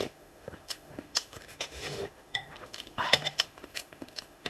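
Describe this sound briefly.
Close-up mouth sounds of a person eating spicy glass noodles and boiled eggs: wet chewing with many small clicks and lip smacks, broken by a few louder, longer slurps as noodles are sucked in.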